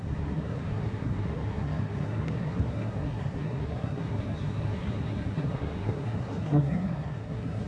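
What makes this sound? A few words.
background rumble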